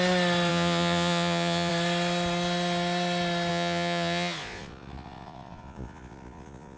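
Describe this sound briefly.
Gasoline chainsaw engine.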